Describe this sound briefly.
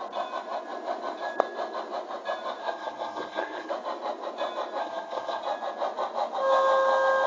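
Model steam locomotive's sound running.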